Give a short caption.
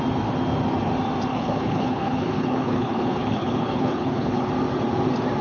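Dubai Metro train running, heard from inside the carriage.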